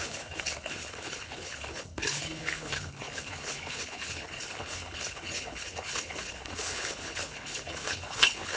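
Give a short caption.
Wire whisk beating cake batter in a plastic basin: continuous quick scraping and stirring.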